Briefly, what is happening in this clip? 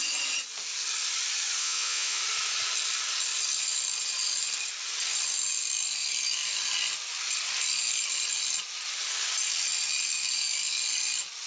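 Angle grinder grinding the steel of a chainsaw guide bar.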